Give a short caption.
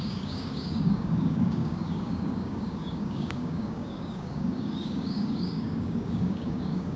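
Wind buffeting the microphone with a low, uneven rumble.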